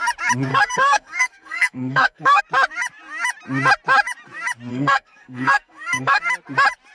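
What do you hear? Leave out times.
Hand-held goose call blown in a fast, steady run of short honks and clucks, each note jumping from a low tone to a high crack, with a few brief pauses. It is calling to a flock of geese circling overhead to bring them in.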